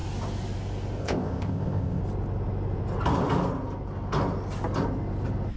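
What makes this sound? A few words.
truck engine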